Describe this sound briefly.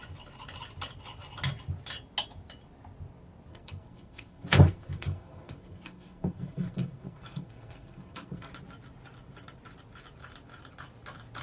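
Small clicks, taps and scraping of tools and metal parts as a Husqvarna 357 chainsaw is disassembled by hand.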